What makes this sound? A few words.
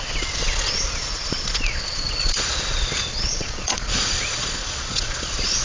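bird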